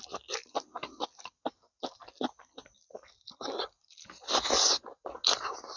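Close-miked eating sounds of a man chewing rabbit meat and rice eaten by hand: many short, sharp mouth clicks and smacks, with one louder, longer noisy sound about four and a half seconds in.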